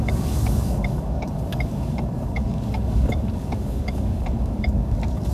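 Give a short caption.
Four-wheel-drive vehicle driving, heard from inside the cabin: a steady low road and engine rumble.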